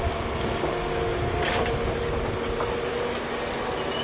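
Liebherr R950 SME crawler excavator's diesel engine working under load, with a steady hydraulic whine, as it lifts and slews a full bucket of soil and stones. A knock comes at the start and a short hiss just before two seconds in.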